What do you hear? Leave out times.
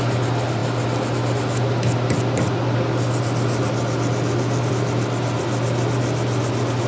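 A flat hand abrasive rubbing in strokes over a welded lobe of a steel big-block Chevy roller camshaft, hand-dressing the lobe, under a loud steady low mechanical hum.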